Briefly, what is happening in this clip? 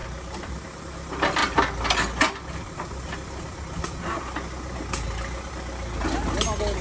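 Backhoe loader's diesel engine running with a hydraulic breaker hammer working into rock, with irregular knocks and scraping from the chisel and rubble.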